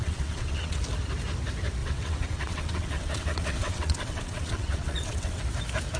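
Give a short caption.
Dog panting, with a low steady rumble underneath and scattered small clicks.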